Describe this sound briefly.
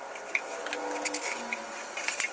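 Scattered light clicks, clinks and rattles of small hard objects being handled, with a faint steady whine underneath.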